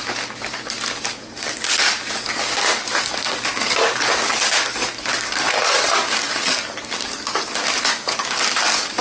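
Plastic express shipping mailer being crumpled and pulled open by hand: an irregular crinkling rustle with louder crackles every second or so.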